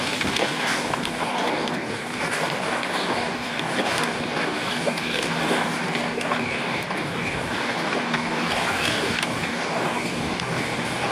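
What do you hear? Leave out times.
Water lapping against a kayak hull, with light wind on the microphone and a faint steady low hum underneath.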